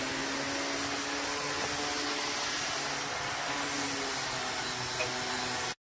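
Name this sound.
angle grinder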